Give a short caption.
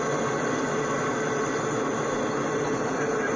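Intermodal freight cars loaded with highway trailers rolling past on a curve: a steady rumble of steel wheels on rail, with a constant squeal from the wheels running through the curve.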